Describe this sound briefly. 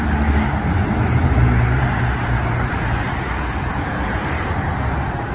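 Steady traffic noise from a multi-lane urban freeway, with cars passing continuously.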